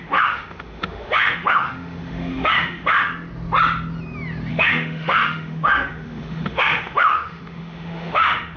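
A dog barking repeatedly, short sharp barks often in quick pairs or threes, about twenty in all.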